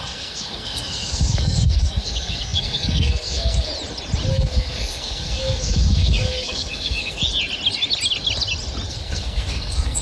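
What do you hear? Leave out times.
A horse whinnies.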